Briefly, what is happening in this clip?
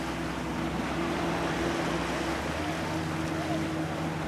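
Small waves breaking and washing up the sand, over the steady drone of speedboat engines out on the water, its pitch drifting slightly up and down.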